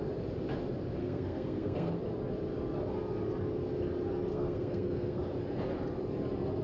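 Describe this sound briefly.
Steady machine hum holding one constant tone, with faint light clicks and taps scattered through it.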